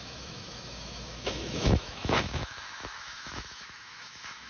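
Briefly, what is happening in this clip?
Compressed air hissing through an air-hose chuck on a riding lawnmower tire's valve stem as the tire is inflated. Several sharp knocks and pops break in.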